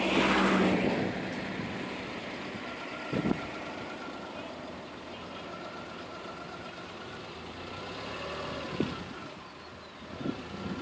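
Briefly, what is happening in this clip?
A vehicle's engine runs with a low, steady hum.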